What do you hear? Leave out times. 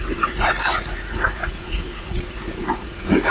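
3D-printed plastic wing parts being handled and pressed together.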